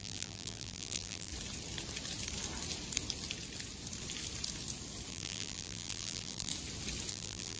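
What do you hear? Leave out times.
Low backing fire burning through grass and pine litter: scattered sharp crackles and pops over a steady low rush.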